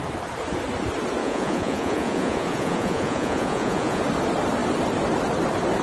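Fast-flowing floodwater rushing down a street, a steady noise of moving water that slowly grows louder, with a sudden louder, brighter rush just before the end.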